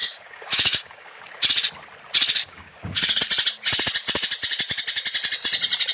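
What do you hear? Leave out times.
Songbird masteran recording: a fast, rattling trill of rapidly repeated notes.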